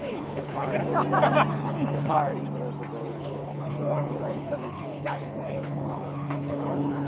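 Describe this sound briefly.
Indistinct voices of children and adults calling and chattering.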